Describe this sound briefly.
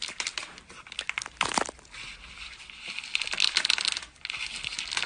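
A cat eating dry kibble from a plastic bowl.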